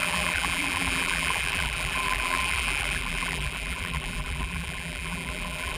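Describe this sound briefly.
Autocross car's engine under hard acceleration through a timed run. It pulls hard from the launch, and the pitch rises and falls with throttle and gear changes.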